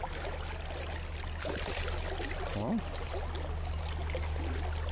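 Creek water rushing steadily past a wading angler. A few sharp splashes or knocks come about two seconds in, and a short vocal grunt follows about a second later.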